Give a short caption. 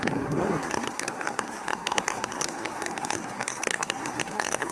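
Heavy rain striking a motorcycle-mounted camera in dense, rapid ticks, over steady wind and road-spray noise from a Yamaha YZF600R Thundercat riding on a wet motorway.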